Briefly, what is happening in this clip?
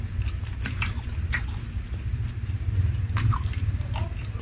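Close-miked chewing and biting into breaded fried chicken, with wet mouth clicks and occasional crunches. A low steady hum runs underneath.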